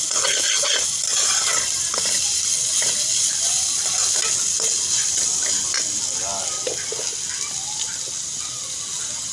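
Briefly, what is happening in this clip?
Onion, green chilli and spice masala sizzling steadily in oil in a frying pan, with a metal spatula now and then clicking and scraping against the pan as it is stirred.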